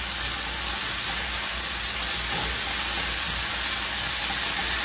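Beet greens sautéing in olive oil in a nonstick skillet, sizzling steadily as they are stirred with a spatula.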